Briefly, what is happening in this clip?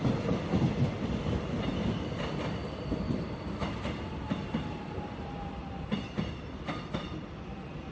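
Seoul Metro Line 1 electric train in cream and red livery running past close by, its wheels clicking rhythmically over the rail joints.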